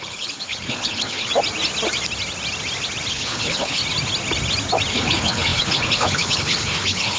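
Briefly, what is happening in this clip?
A brood of chicks peeping, many at once in a dense, continuous chatter of quick high chirps. Lower clucks from a hen sound now and then.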